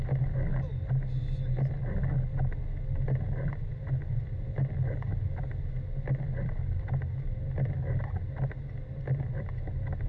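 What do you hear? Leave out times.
Car cabin noise while driving on a snow-covered road: a steady low rumble of engine and tyres.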